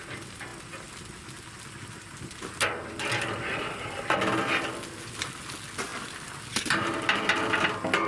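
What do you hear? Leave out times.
Chicken thighs sizzling on the hot grate of a Pit Barrel Cooker charcoal drum, a steady hiss, as they are lifted off with metal tongs.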